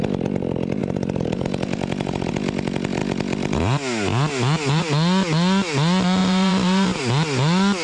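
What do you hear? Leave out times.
Chainsaw running under load while cutting through a large oak limb.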